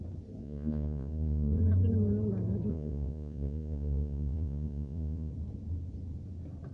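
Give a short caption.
Low, steady rumble of a car driving, heard from inside the cabin, with indistinct voices in the background.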